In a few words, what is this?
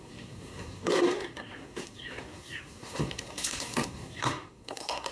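papaya shredder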